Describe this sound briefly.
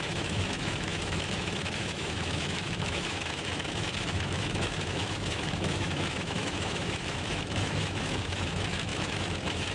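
Heavy rain on a moving car, heard from inside the cabin: a steady, even hiss with no letup.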